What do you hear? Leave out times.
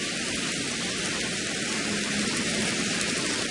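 Applause from a men's choir: many hands clapping in a dense, steady patter.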